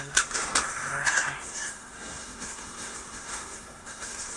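Paper and foam packing peanuts rustle and click in a cardboard box for the first second or two, with a brief murmured hum about a second in. After that there is only steady room hiss with a faint low hum.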